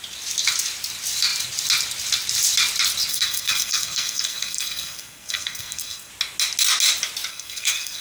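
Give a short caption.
Metal spoon stirring blue food colouring into icing-sugar glaze in a small glass bowl, clinking against the glass in quick, repeated strokes.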